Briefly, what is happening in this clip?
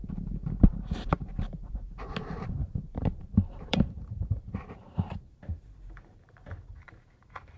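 Hands working the hook area of a home sewing machine: scattered clicks, taps and knocks of plastic and small metal parts as the front hook cover is opened and the parts are handled.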